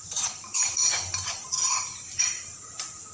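A metal spoon clinking and scraping against a dish half a dozen times, scooping up ginger-chilli paste, over a faint sizzle of cumin seeds in hot oil.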